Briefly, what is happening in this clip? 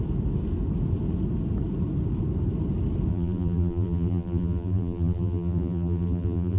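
Road noise of a moving car heard from inside its cabin: a steady low rumble of tyres and drivetrain.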